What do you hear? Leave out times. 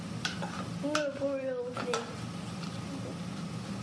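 Plastic bottles and drinking glasses knocking and clinking on a kitchen counter as a drink is poured, over a steady low hum.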